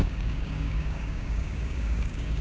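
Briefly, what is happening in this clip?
Wind rumbling against a phone microphone with traffic noise while cycling.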